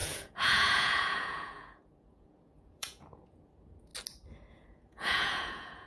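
A person sighing heavily: a quick breath in, then a long sigh out. Two small clicks follow, and near the end comes another long sigh.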